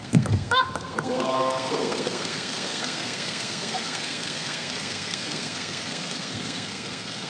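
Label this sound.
table tennis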